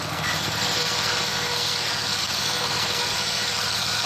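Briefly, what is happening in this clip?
A homemade circular saw bench driven by a stationary single-cylinder diesel engine ripping waru wood into rafters.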